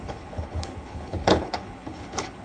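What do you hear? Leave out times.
Light, irregular clicks and taps of a screwdriver working at the plastic case of a quartz clock movement.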